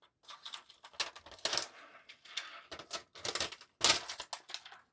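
Clear plastic protective film being peeled off a graphics card, crackling and crinkling in a run of short rustles, loudest about two seconds in and again about four seconds in.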